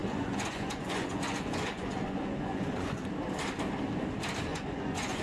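Plywood mill machinery running loudly, a steady low hum under frequent sharp clacks and knocks.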